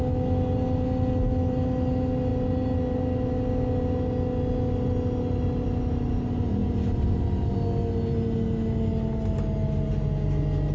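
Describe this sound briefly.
Natural-gas engine and Voith automatic drivetrain of a MAN Lion's City G CNG articulated bus, heard from directly above the engine, running with a steady drone of several tones.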